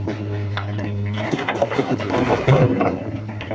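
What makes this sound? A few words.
rock dumping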